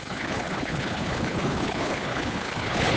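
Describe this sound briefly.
Light helicopter running on the ground, turbine and turning main rotor giving a steady noisy rush.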